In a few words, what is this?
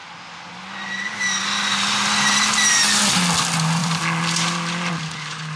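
rally car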